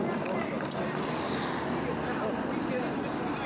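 A team support car driving along the road, its engine and tyre noise steady, over a background murmur of voices.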